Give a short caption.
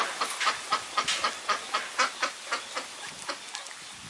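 Newborn puppies nursing: many quick wet sucking clicks mixed with high squeaks and grunts.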